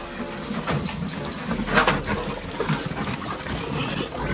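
Fattening pigs at a feed trough, grunting and eating noisily, with irregular short knocks and clatters.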